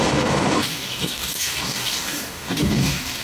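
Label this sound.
gravel stones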